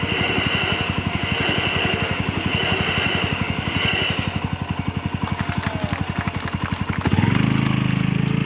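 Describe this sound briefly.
Suzuki Grasstracker BigBoy's single-cylinder four-stroke engine idling with a rapid even pulse while a railway level-crossing alarm rings.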